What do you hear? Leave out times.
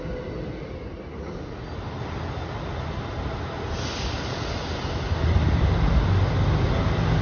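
An electric limited express train pulling out, its motor whine rising steadily in pitch as it picks up speed, with wheel and track noise.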